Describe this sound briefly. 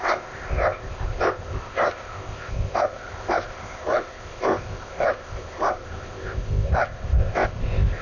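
German Shepherd barking repeatedly at a protection helper.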